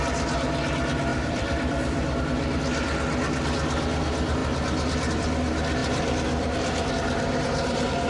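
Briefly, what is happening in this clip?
Diesel locomotive running steadily as it hauls a train of covered hopper cars past, with the rumble and clatter of the cars rolling on the rails.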